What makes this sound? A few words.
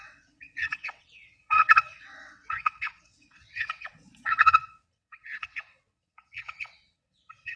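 turkey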